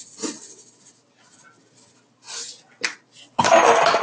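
Garlic seasoning shaken from a spice jar into a plastic mixing bowl, as a soft hiss of shaking. A few small knocks and clicks follow, then a louder rustle of handling near the end.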